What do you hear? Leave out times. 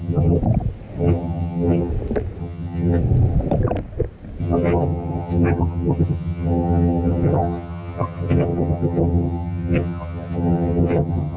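Muffled underwater sound from a GoPro in its housing on a full-face snorkel mask: water rushing and sloshing against the housing, with many scattered clicks and crackles.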